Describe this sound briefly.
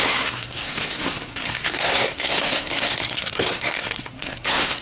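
Plastic wrappers of instant-noodle and snack packets crinkling as they are handled and packed into a plastic storage container.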